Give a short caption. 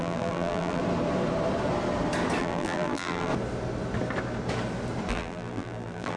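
Metal clatter and knocks: steel meat hooks and a roasting-oven rack rattling, and metal trays set down on a stainless-steel counter.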